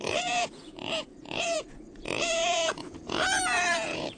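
Piglets squealing at the fence, about five pitched calls in a row, the longest near the end, calling to be fed.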